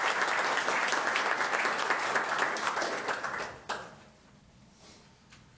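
Small seated audience applauding, a dense patter of many hands clapping that stops about four seconds in.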